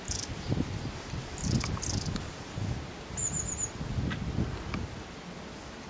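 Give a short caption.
Long-tailed tit calling: a few thin, very high call notes.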